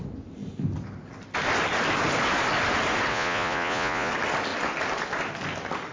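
Audience applauding, starting abruptly about one and a half seconds in and fading out near the end. A brief low thump at the very start.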